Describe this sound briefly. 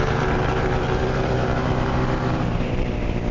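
Motorcycle engine under way, its pitch climbing and dropping sharply several times as it shifts gears.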